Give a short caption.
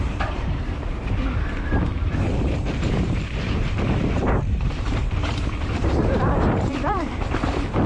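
Mountain bike riding fast down a dirt singletrack: wind buffeting the microphone over a steady low rumble from the tyres on the dirt, with a few sharp knocks as the bike goes over bumps.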